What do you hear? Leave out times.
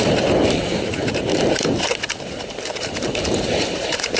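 Rushing scrape of a rider's edges sliding down a steep snow face, swelling and easing through the turns, with a few sharp clicks and knocks on top.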